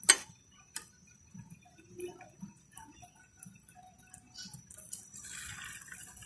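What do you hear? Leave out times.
Scattered sharp taps and clicks of a metal fork against a glass bowl and a frying pan as egg-coated banana-cheese balls are handled and dropped into hot oil.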